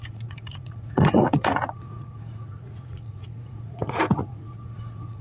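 Small plastic action figures clicking and clattering as they are handled and set up, in two short bursts about a second in and about four seconds in, with scattered light ticks between, over a steady low hum.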